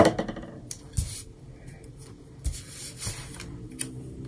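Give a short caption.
Scissors snipping a paper sticker strip.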